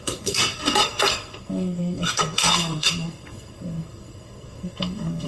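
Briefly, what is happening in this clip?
Metal kitchen utensils and cookware clinking and clattering as they are handled.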